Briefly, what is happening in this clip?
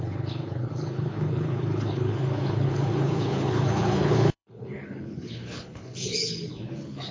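Small birds chirping on and off over a steady low hum that grows louder.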